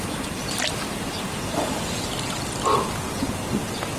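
Outdoor pond ambience: a steady background hiss broken by a sharp click a little under a second in and two brief faint calls, around two and three seconds in.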